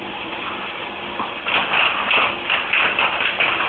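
Ferrets at play: a quick, irregular run of light clicks and taps, beginning about one and a half seconds in and lasting about two seconds.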